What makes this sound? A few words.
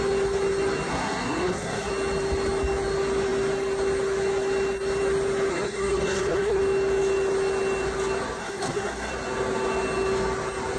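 pressure washer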